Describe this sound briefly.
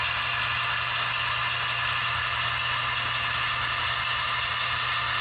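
Zimo sound decoder in a Roco HO model of a DSB My diesel locomotive, playing the diesel engine sound of the real locomotive's EMD 567 two-stroke prime mover through its small onboard speaker. The sound runs steadily as the model creeps along.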